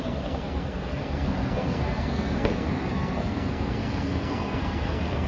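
Steady low rumble of urban background noise heard outdoors high above a city, with one faint tick about halfway through.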